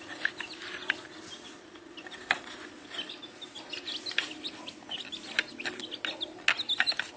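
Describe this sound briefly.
Domestic hens clucking and chicks peeping, with many quick light clicks that fit beaks pecking at grain on a tiled floor.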